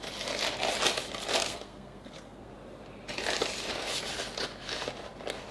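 Plastic bag inside a flour jar crinkling and rustling as it is handled, in two spells with a lull of about a second and a half between them.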